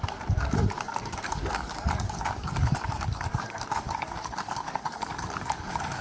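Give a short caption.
Many horses' hooves clip-clopping on a paved road as a line of ridden horses walks past, a dense, uneven patter of hoofbeats. A few low thumps sound over it.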